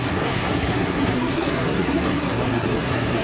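Tokyo Metro 18000 series electric train running as it pulls away from a station, heard from inside the car: a steady rumble of wheels and car body, with the Mitsubishi SiC VVVF inverter drive very quiet.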